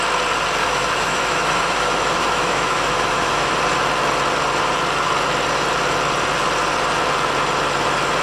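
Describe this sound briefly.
Small milling machine running with a roughing end mill cutting a slot into a steel block: a steady machining noise with constant whining tones, cutting in abruptly a moment in.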